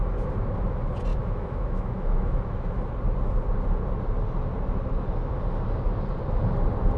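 Inside the cabin of a 2013 Audi Q3 2.0 TDI four-cylinder diesel cruising on a motorway just under 70 mph at about 2000 rpm: a steady low rumble of road and tyre noise with engine hum.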